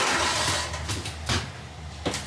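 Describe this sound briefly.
Kitchen pot and dishware being handled at the stove and sink.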